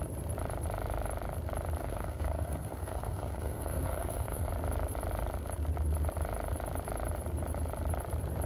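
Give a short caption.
Steady road and engine noise inside a vehicle's cab at highway speed.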